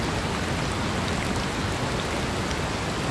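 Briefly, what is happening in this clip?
Steady rain, an even hiss with scattered sharper drop hits.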